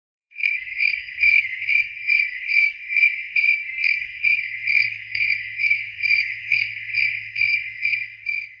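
A steady, high, insect-like trill, like a cricket, pulsing a little over twice a second; it starts about half a second in and cuts off near the end.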